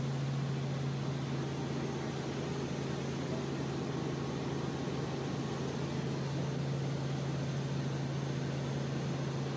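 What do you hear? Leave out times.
Helicopter in cruise flight heard from inside its cabin: a steady drone of engine and rotors with a strong low hum.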